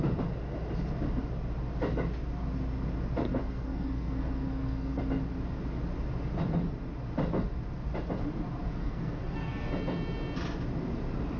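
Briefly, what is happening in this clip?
Electric commuter train running on the Tōkaidō Main Line, heard from inside the car: a steady low rumble of wheels on rail, with irregular clacks and knocks from the wheels passing over rail joints.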